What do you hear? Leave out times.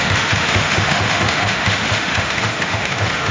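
KATO early-production N-gauge 205 series model train running on its track, its motor and gears giving a steady rattle that the owner suspects comes from the gears, though the train runs smoothly. Many small clicks come through over the running noise.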